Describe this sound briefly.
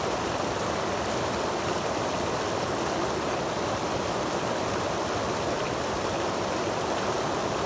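Creek water rushing down a small cascade between rocks and churning into a pool: a steady, unbroken rush.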